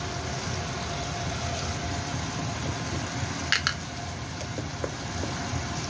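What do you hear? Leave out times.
Tofu, mushrooms and tomato simmering in their broth in a wok over a gas burner turned to high flame: steady bubbling over a low rush, with a few short clicks.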